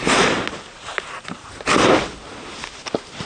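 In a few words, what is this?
snow shovel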